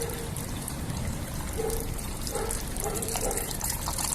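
Brine poured from a glass jug into a glass jar packed with cracked green olives, a faint trickling pour as the jar fills.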